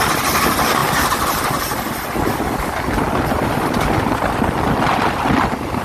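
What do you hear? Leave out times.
Steam locomotive and train running.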